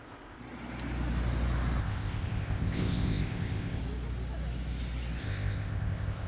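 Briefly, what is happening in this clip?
Street ambience with passing traffic and a few voices.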